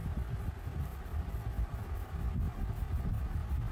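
Wax crayon rubbing back and forth on paper over a hard tabletop, a low, uneven scrubbing of quick strokes.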